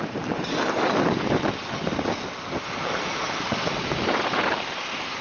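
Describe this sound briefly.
City street traffic: cars, a bus and a truck running and passing at a crosswalk, a steady mix of engine and tyre noise.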